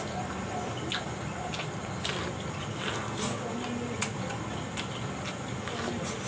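A person eating corn on the cob: biting kernels off the cob and chewing, with irregular sharp wet clicks and smacks.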